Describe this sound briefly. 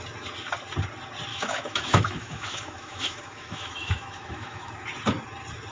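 Irregular knocks, clacks and scrapes of a long-handled mop being worked over the floor of a bus driver's cab.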